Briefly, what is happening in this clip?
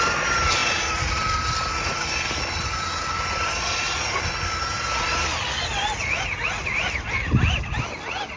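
Electric motor of a Traxxas Rustler RC truck whining at a high, steady pitch while it spins donuts in snow.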